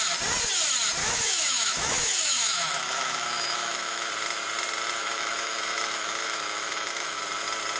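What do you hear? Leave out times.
Hobao Hyper 7 1/8-scale nitro buggy engine running with its wheels off the ground. It idles steadily between two bursts of quick throttle blips.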